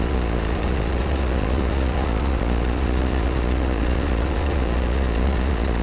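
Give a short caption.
Steady electrical hum with an even hiss over it, unchanging throughout: the background tone of the recording, with no other sound standing out.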